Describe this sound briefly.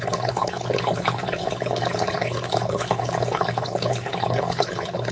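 Tunze Osmolator 3 auto top-off pump running with a steady hum while refill water splashes and trickles into the tank.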